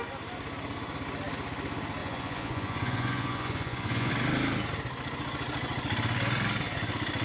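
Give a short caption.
Royal Enfield Himalayan motorcycle's single-cylinder engine running in slow traffic, with wind noise.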